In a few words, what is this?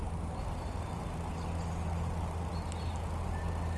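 crow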